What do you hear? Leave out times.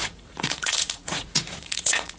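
Thick jelly slime worked by hand.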